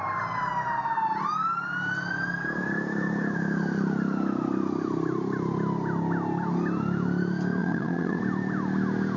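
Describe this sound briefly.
Sirens of a police motorcycle and an ambulance on an emergency run.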